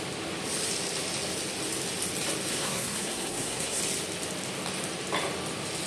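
Oil sizzling steadily in a nonstick pan around a sooji-and-potato pancake frying on low flame. One light tap of the wooden spatula on the pan about five seconds in.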